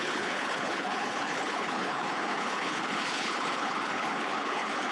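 Steady rushing background noise with no distinct events in it.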